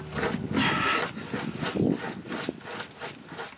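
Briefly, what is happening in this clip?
Rubber exhaust hanger grommet being forced onto its metal hanger rod: dry rubber rubbing and scraping against metal in uneven strokes. It goes on stiffly because it wasn't lubricated.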